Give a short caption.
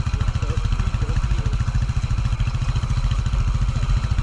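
Royal Enfield Bullet Electra 350 twin-spark single-cylinder engine running steadily as the bike rides a rough dirt track.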